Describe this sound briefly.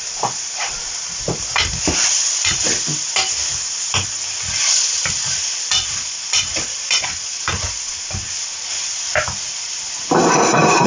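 Sliced bolete (porcini) mushrooms sizzling in a frying pan with a steady hiss.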